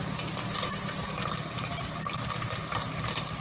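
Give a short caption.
Oil sizzling as fried dried sprats are lifted out of a pot with a metal slotted spoon, with light clinks of the spoon against the pot.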